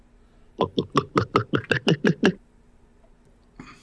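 A man's voice in a quick run of about ten short bursts, roughly six a second, lasting under two seconds, starting about a second in.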